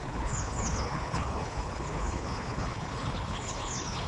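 Wild birds singing: pairs of quick, high, downward-sliding chirps three times, with a fast trill starting near the end, over a steady low outdoor background rumble.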